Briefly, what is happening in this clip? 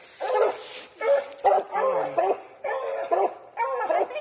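Coonhounds barking repeatedly at the base of a tree where they have treed a raccoon.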